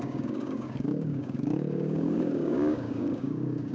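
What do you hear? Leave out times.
Off-road dirt bike engine running at low speed while the bike is ridden slowly, its revs rising and falling with the throttle.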